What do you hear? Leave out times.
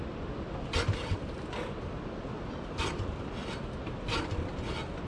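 Motorcycle sounds: a steady low rumble with irregular sharp mechanical clacks, some coming in quick runs. This fits repeated attempts to start a motorcycle that will not start.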